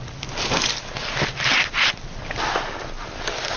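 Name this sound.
rustling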